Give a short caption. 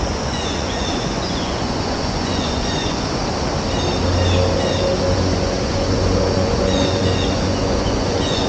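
Steady high-pitched insect chorus.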